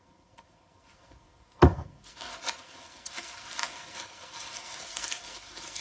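A single sharp thump about one and a half seconds in, then plastic bubble wrap crinkling and rustling with many small crackles as a wrapped canister is pulled out and unwrapped.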